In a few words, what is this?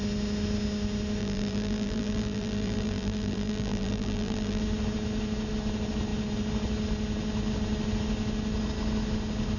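quadcopter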